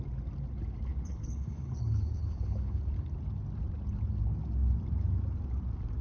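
Shallow muddy water sloshing and trickling as a small die-cast toy car is pushed through a puddle, over a low steady rumble.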